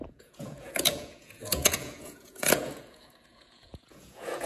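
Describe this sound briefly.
Fingerboard being rolled and flicked across a wooden table and a ramp: the small wheels roll with a rumbling hiss, broken by repeated sharp clacks as the board pops and lands.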